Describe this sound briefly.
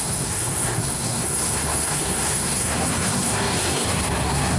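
Carbide (acetylene) gas welding torch burning with a steady hiss as it heats and welds a broken motorcycle exhaust pipe, with a low steady drone underneath.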